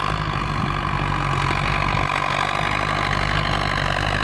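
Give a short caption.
Ford farm tractor's diesel engine running under load while pulling a disc plough through dry soil.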